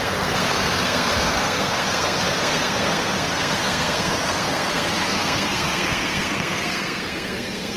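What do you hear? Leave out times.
Brook in flood after a heavy downpour.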